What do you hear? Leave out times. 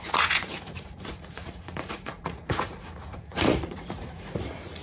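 Irregular crinkling and tearing of packaging.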